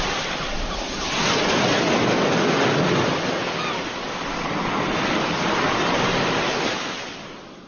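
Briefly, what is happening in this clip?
Rushing waves and wind over open water.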